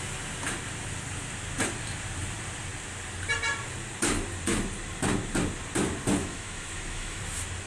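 A quick run of tiny ticks, then about six sharp plastic clicks and knocks over two seconds, from the program-selector knob and control panel of a front-load washing machine being handled as the knob is worked off its press-fit timer shaft.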